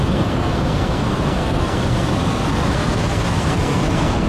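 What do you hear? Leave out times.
Steady rushing of a waterfall and stream of white water, an even, unbroken noise of falling water.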